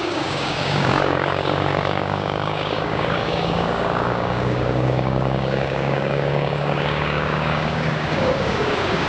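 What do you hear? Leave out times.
DAF CF410 truck's six-cylinder diesel through a straight-piped (open) exhaust, pulling hard.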